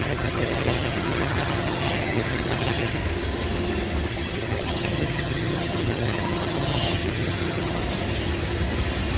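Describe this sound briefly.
Freight cars of a long mixed freight train rolling past: a steady rumble of steel wheels on the rails, with clicking over rail joints.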